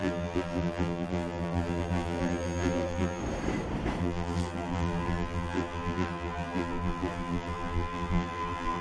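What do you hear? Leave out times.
New York City Subway 7 train (R188 cars) coming round a curve on elevated track.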